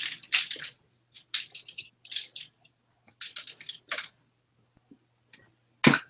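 A string of short, irregular rustling noises, then a louder thump about five and a half seconds in.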